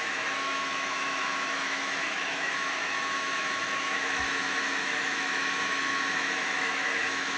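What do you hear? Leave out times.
Handheld hair dryer running steadily, blowing hot air onto a plastic bag covering the hair to warm a hair mask under it.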